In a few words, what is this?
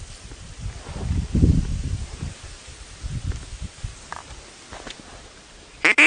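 duck call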